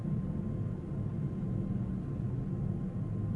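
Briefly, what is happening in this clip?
Steady low drone of a jet aircraft heard from inside the cabin, with a faint steady whine above it.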